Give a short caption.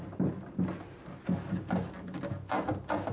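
Fingertip rubbing white glue back and forth into a crack in a cello's wooden rib, with uneven rubbing strokes on the varnished wood.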